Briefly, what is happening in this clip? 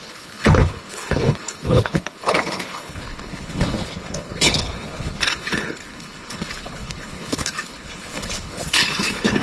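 Cast-iron Dutch oven being set back over a campfire and coals and burning wood being pushed onto its lid: irregular metal clanks and scrapes.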